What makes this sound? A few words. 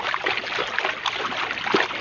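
splashing water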